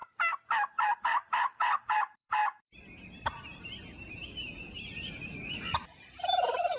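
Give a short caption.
Domestic turkey gobbling: four long runs of rapid, rattling calls with short breaks between them.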